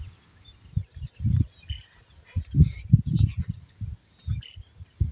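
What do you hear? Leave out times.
Insects chirping: a steady high trill.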